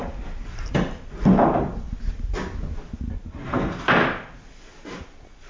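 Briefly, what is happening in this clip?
Long larch boards being lifted and shifted where they lean against a wall, bumping and scraping against each other and the wall: about four loud wooden knocks with lighter taps and scrapes between.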